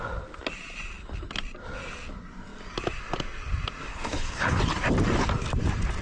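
Mountain bike rolling over rock slabs and loose stones, its tyres scraping and knocking and the bike rattling and clicking at each bump. It gets louder and busier about halfway through as the bike drops onto rougher rock.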